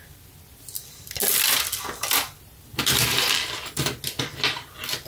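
Jewelry being handled: beads and metal chains clinking and jingling against each other and the table in several short bursts, starting about one and a half seconds in.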